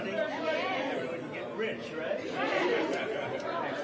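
Several people talking at once in indistinct, overlapping chatter.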